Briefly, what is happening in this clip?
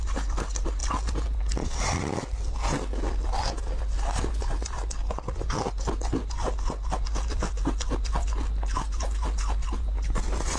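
Crunchy bites and chewing of a large crispy tartary-buckwheat puff block, a close, dense run of irregular crackling crunches.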